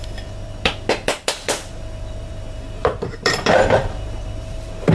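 Clinks and knocks of kitchen bowls and utensils being handled on a counter: five quick knocks about a second in, a cluster around three to four seconds in, and one sharp click near the end.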